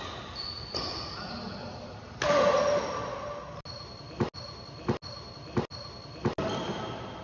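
Badminton doubles rally in an echoing sports hall: rackets striking the shuttlecock and sneakers squeaking on the court. A voice calls out about two seconds in, then four sharp racket hits come in quick succession, each about 0.7 seconds apart.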